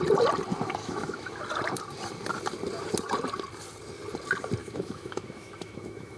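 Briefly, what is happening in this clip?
River water gurgling and sloshing around an underwater camera.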